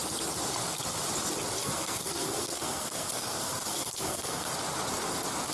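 Great tit bathing in a shallow pool: soft, scattered splashing and dripping ticks of water over a steady faint background hiss, with a few stronger splashes about four seconds in.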